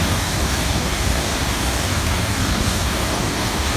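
Steady rush of a waterfall: an even, unbroken roar of falling water.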